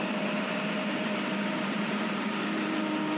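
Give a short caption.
Engine running steadily with a droning hum.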